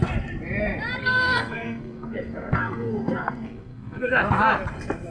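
Voices calling out across a football pitch during play, with one sharp knock about two and a half seconds in.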